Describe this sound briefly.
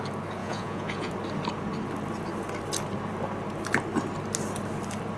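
A person chewing fried chicken and tearing the meat apart with his fingers, with scattered small clicks and crackles of the crisp coating and wet mouth sounds.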